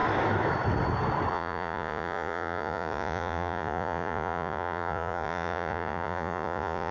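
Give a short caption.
Irish Rail Class 071 diesel-electric locomotive's EMD V12 two-stroke engine working as it hauls a train slowly along.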